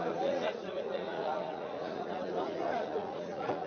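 The din of many men studying Torah aloud at once in a yeshiva study hall (beit midrash): a steady, dense babble of overlapping voices debating in pairs, no single voice standing out, in a large room.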